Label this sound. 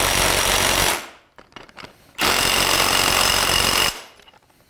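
impact wrench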